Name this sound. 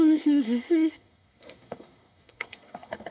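toy handling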